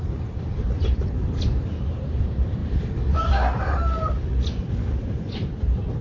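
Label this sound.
chicken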